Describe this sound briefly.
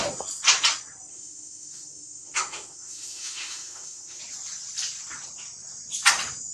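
Steady high-pitched drone of an insect chorus.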